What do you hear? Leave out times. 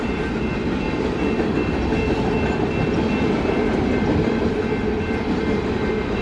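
Freight train cars (covered hoppers and tank cars) rolling past, their steel wheels rumbling and clattering over the rail joints.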